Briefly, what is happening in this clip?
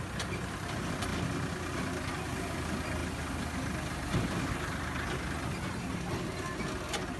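Diesel tractor engine running steadily, heard from the driver's seat.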